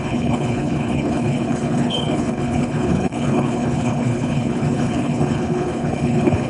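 Steady hum and hiss of room noise, like a running fan, with one sharp click near the end.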